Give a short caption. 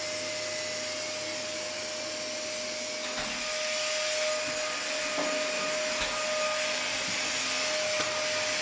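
Steady whirring of an electric motor and fan.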